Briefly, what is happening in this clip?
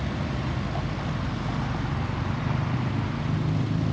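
Boeing 737-800's CFM56-7B turbofan engines rumbling as the jet passes over.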